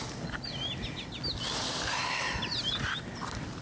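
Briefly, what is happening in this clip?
Small birds chirping steadily in quick, short notes, over the rustle and scrape of gloved hands digging through loose garden soil. The rustling comes in a few brief bursts.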